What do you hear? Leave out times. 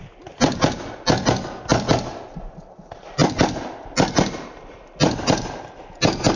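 AR-15 rifle fired rapidly at close range, shots in quick pairs and triples with short pauses between groups.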